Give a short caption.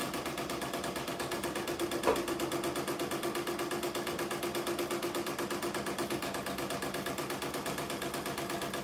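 Computerised embroidery machine stitching steadily: a rapid, even needle rhythm over a steady motor hum. A few sharp clicks come through it.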